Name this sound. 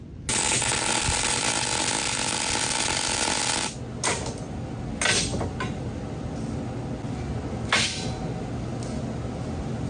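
welder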